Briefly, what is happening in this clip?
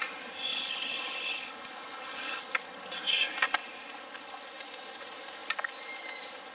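A Swedish torch (a split log burning from within) crackling and hissing, with scattered sharp pops.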